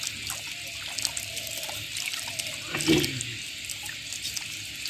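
Water trickling and dripping, with small splashes and scattered clicks, as a bamboo-framed fishing net is worked through shallow, muddy water.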